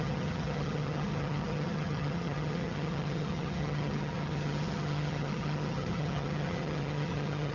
Freeport, Birżebbuġa, Malta - cranes, machines at work
at the Freeport entrance, Birżebbuġa, Malta, cranes moving
(SD702 DPA4060)